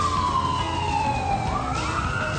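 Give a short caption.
Emergency vehicle siren wailing.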